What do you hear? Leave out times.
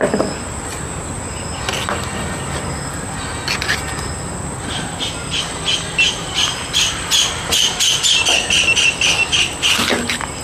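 Insect chirping outdoors.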